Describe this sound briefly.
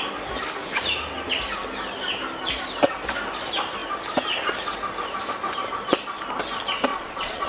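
Chickens clucking.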